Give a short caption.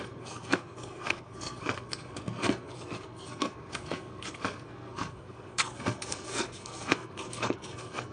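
Powdery white ice being bitten and chewed close to the microphone.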